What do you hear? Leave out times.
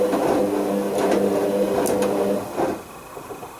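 Hoover Optima OPH714D washing machine's drum motor humming as it turns the drum in the main wash, with irregular clicks from the tumbling load.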